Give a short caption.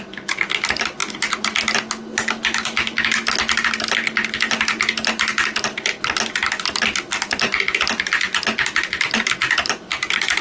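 Fast, continuous typing on a GK61 mechanical keyboard fitted with spray-lubed Gateron optical yellow linear switches: a steady stream of key clacks with no pauses.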